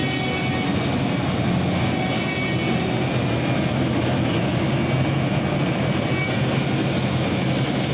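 Korail electric locomotive moving slowly past at the head of a passenger train: a loud, steady mechanical roar with a low hum and faint high whining tones.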